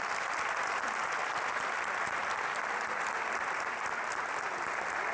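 Audience applauding after a speech: dense, steady clapping from many hands in a large hall.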